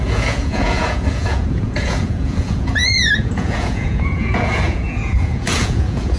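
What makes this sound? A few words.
monkey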